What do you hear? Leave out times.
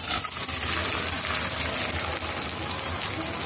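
Egg and onion omelette batter sizzling faintly in hot oil in a frying pan.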